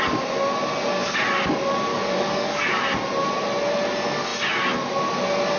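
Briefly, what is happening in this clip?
Wet-extraction upholstery vacuum running steadily with a high whine, its nozzle drawn across a fabric car seat to suck up water together with the loosened dirt.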